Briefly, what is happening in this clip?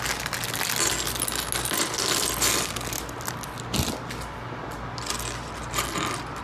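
Loose plastic Lego pieces clattering and clicking against each other and the wooden tabletop as a hand rummages through and spreads the pile.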